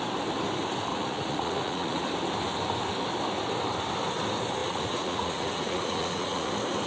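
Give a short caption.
Steady rush of river water cascading over boulders in small waterfalls, with no breaks.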